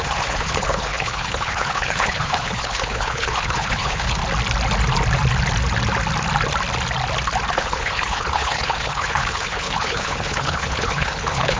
the city, the country & me: may 7, 2011